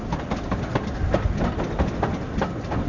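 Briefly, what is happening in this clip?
A steam-hauled train running along the line behind GWR 4500-class small prairie tank locomotive 4566, heard from an open carriage window close behind the engine. There is a steady rush of wind and running noise.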